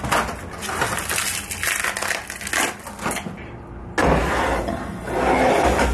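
Plastic wrap crinkling and crackling as it is peeled off a block of frozen chicken in a foam tray. A little under four and a half seconds in, a sudden louder burst of handling noise begins.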